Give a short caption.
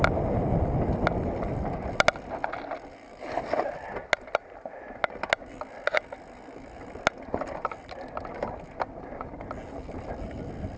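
Mountain bike ridden fast down a dirt forest trail, heard from a camera mounted on the handlebars: a steady rush of wind on the microphone and tyre rumble, with frequent sharp clicks and rattles from the bike as it runs over bumps.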